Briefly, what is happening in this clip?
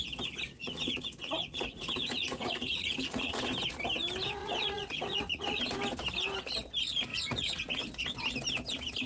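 A flock of young chickens peeping continuously in a high, dense chorus, with a few lower calls now and then.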